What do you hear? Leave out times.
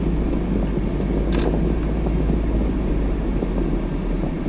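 Steady road and engine noise heard inside a moving car's cabin.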